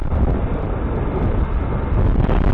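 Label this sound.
wind noise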